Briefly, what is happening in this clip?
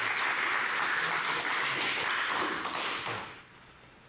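A group of people applauding.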